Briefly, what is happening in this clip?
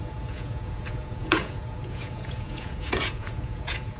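Soft squishy rustles and a few light clicks as rice cakes and fish cakes are moved about by hand in a frying pan, over a steady low hum.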